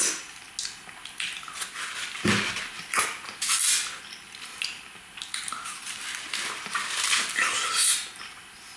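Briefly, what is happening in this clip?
Close mouth sounds of eating a frozen cola ice lolly from a squeeze tube: licking, biting into the ice and chewing it. Several sharp crunches stand out.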